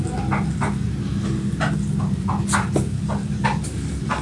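Chickens pecking at feed with their beaks: faint, irregular sharp ticks, about three a second.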